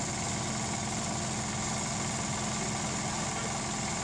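Large vertical multi-cylinder stationary engine running steadily with an even beat.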